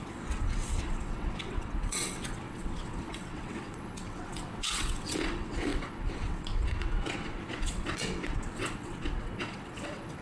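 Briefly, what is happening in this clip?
People eating rice and curries by hand: chewing, and fingers mixing rice on plates.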